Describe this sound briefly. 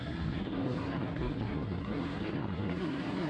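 2008 Yamaha R1's inline-four engine through a Remus full exhaust system, running at a steady motorway cruise.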